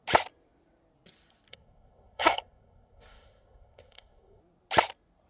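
Arcturus AT-AK12 airsoft electric rifle firing single shots: three sharp shots about two and a half seconds apart, each the gearbox cycling and releasing the piston.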